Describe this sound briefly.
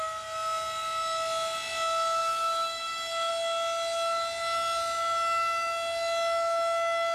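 Federal Signal 2001 DC rotating outdoor warning siren finishing its wind-up.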